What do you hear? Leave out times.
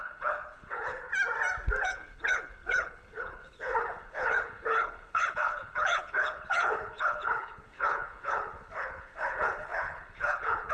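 Small dogs barking again and again in quick runs of high barks with short pauses between.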